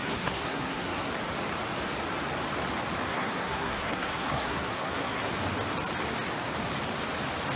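Steady rushing of the flooded river Kyll, the brown floodwater running high and fast, an even unbroken water noise.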